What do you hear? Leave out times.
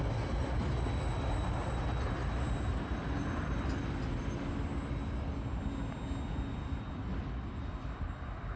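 Empty log wagons of a freight train rolling past, their wheels rumbling and clattering on the rails with a faint high squeal.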